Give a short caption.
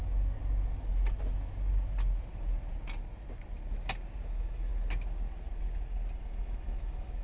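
Volvo D13 truck diesel running with a steady low rumble, heard from inside the cab.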